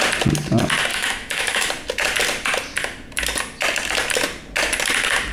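Typing on a computer keyboard: quick bursts of keystrokes with short gaps, as a shell command is entered, with a sharp final keypress near the end.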